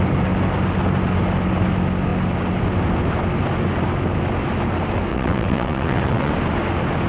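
Motorcycle riding at a steady cruising speed: a steady low engine hum under heavy, continuous wind noise on the microphone.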